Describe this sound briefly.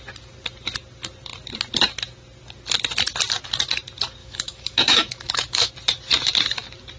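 Trading cards being handled close to the microphone.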